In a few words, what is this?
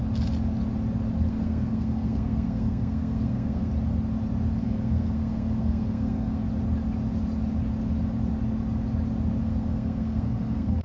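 hum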